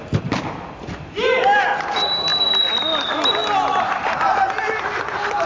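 A football struck hard, one sharp thud about half a second in, then men shouting and a referee's whistle blown once for about a second and a half, signalling a goal.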